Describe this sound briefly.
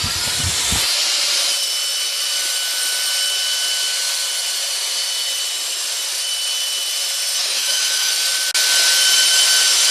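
CNC router spindle with a quarter-inch down-shear bit cutting a contour through melamine-faced board, a steady high-pitched whine with cutting noise.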